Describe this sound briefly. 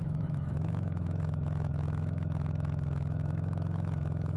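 Yamaha MT-07's 689 cc parallel-twin engine running under way, its note rising and dropping in steps several times through the ride.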